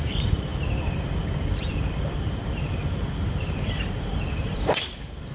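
A driver strikes a golf ball off the tee about four and a half seconds in: one sharp crack, the loudest sound, hit as a drawn hook. Under it a steady high insect drone runs throughout.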